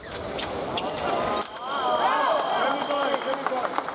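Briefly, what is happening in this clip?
Voices of people talking and calling out in a sports hall, with scattered sharp clicks.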